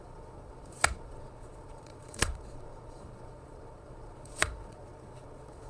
Sound effects > Objects / House appliances
COMCell-Blue Snowball Microphone T Mobile Wing Smartphone, Sliding On, Off Nicholas Judy TDC
An old T-Mobile wing smartphone sliding open and closed.
Blue-brand, Blue-Snowball, close, foley, old, open, slide, t-mobile, wing